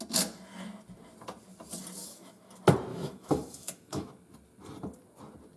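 A metal ball-bearing drawer slide track being handled and pressed into place against a wooden cabinet frame: a handful of sharp knocks and clicks with faint scraping between them.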